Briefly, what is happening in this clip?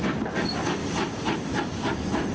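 Railway coaches of a departing steam train rolling past, their wheels clicking in a quick, even rhythm over the rail joints over a steady hiss.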